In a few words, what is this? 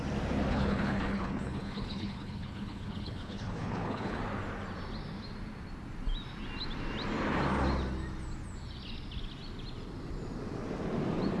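road traffic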